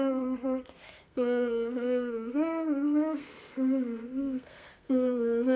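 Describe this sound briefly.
A person humming a wandering tune in about four phrases, with short pauses between them.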